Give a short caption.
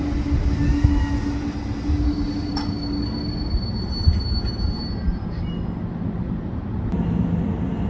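Commuter train headed by a Bombardier ALP-45DP locomotive pulling into a station and braking to a stop.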